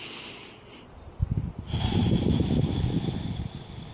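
A person breathing deeply: a hissing breath that fades out about a second in, then a slower, rougher breath out that lasts about two seconds.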